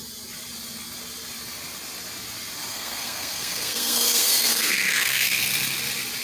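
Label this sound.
model train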